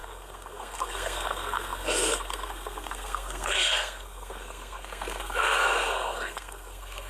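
Three short rushing noises a second or two apart from a scuba diver floating at the water's surface, over a low steady hum.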